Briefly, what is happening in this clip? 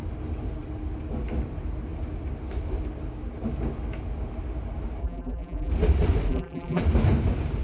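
Interior of a Budapest H5 HÉV suburban train car running along the line: a steady low rumble of wheels and running gear with a constant hum and occasional clicks.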